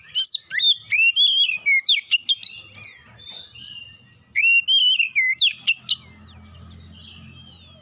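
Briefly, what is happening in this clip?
Oriental magpie-robin (kacer) singing.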